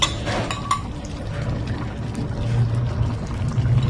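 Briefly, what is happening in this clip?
Metal ladle stirring and scooping stew in a stainless pan, knocking and scraping against the pan and clinking on a ceramic bowl as it is served, with sauce sloshing. Irregular clinks are scattered throughout over a low hum.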